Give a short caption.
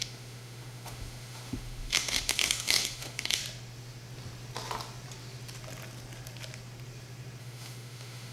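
Crisp deep-fried lobster bites handled and set down on a wooden board: scattered sharp crackles and crunches of the crispy coating.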